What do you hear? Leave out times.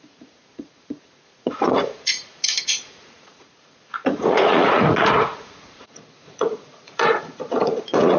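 Steel pliers handled on a plywood workbench: a string of irregular knocks, clanks and scrapes as they are picked up, worked and set down on the wood.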